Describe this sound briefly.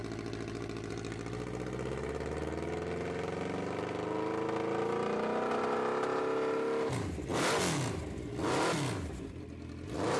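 Suzuki GSX1400's inline-four engine running through MTC slash-cut shotgun silencers: it idles steadily.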